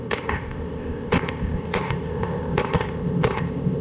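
Magazine-fed paintball marker firing single shots at a steady pace, about six sharp cracks a little under a second apart, with a fainter crack just after the first.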